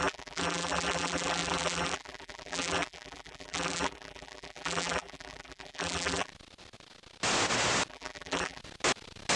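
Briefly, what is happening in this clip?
Static hiss from a blank stretch of old videotape.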